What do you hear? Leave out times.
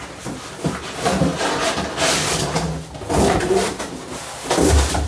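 Cardboard packaging being handled: a box and its inner tray sliding and scraping against each other as they are pulled apart, with a few dull knocks of the box on a wooden workbench.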